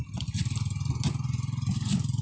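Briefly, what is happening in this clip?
Wooden pestle pounding in a coconut-shell bowl, crushing chilies and shallots.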